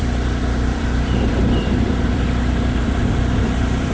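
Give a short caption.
A vehicle engine running steadily at an even pitch, with a few faint bird chirps above it.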